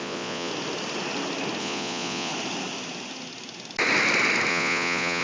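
Steady rushing noise of ocean surf at the beach, which jumps suddenly louder about four seconds in.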